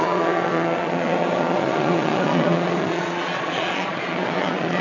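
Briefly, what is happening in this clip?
Several banger racing cars' engines revving hard in a race, their pitches rising and falling as the cars accelerate, lift and pass.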